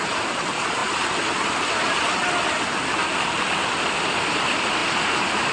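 Floodwater rushing over a road, a loud steady rushing noise without pauses.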